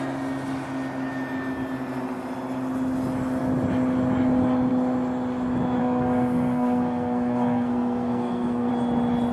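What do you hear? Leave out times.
Radio-controlled SU-30 model jet in flight, its electric ducted fans whining with pitches that shift as the throttle changes. It gets louder as the jet makes a low pass.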